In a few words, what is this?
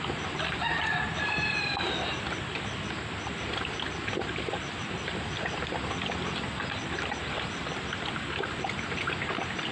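rooster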